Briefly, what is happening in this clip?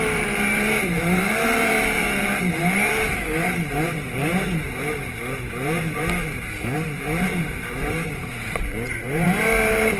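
Stock Yamaha Nytro snowmobile's four-stroke three-cylinder engine running under throttle through deep powder.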